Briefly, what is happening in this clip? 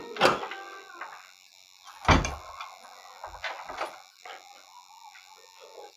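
A scattered series of knocks and thumps from a person moving about a small room and settling into an office chair.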